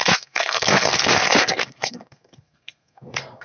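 Foil trading-card pack wrapper crinkling and tearing as it is opened by hand, for about two seconds before it stops.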